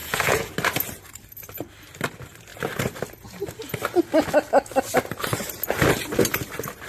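A large dog pawing, clawing and biting at a cardboard box on a concrete floor: a run of sharp scrapes, scratches and rips of cardboard, loudest about six seconds in.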